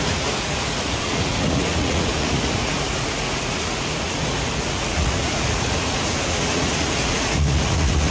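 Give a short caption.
Thunderstorm with a steady downpour of torrential rain.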